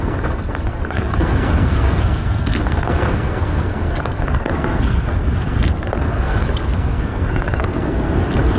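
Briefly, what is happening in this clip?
Wet fishing net being hauled by hand into a small boat: water spattering and the mesh rustling, with many short sharp crackles and snaps, over a steady low rumble.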